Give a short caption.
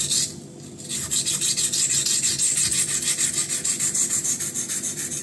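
Steel blade of a Ganzo Firebird F759M folding knife (440C steel) being stroked back and forth on a wet Binsui 1000-grit Japanese natural whetstone: a rapid, gritty scraping hiss. It comes in runs broken by short pauses.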